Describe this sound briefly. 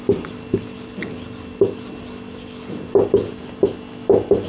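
Marker pen writing on a whiteboard: a string of about a dozen short, irregular taps and squeaks as the letters are stroked out.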